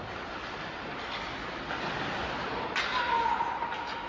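A sharp crack from ice hockey play about three seconds in, followed by a short held tone, over steady rink noise.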